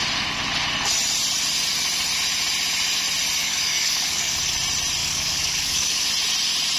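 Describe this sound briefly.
Homemade circular sawmill driven by a stationary engine running steadily while its blade rips a coconut palm log lengthwise into planks. The saw's high cutting noise over the engine shifts in strength several times as the log is pushed through.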